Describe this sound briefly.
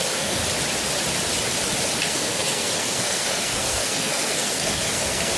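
Heavy rain pouring down in a steady hiss, with a few faint ticks.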